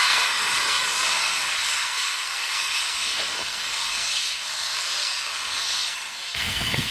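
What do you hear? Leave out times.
Turbofan engines of a Boeing 737 taxiing at low power: a steady whistling whine with hiss that swells and eases.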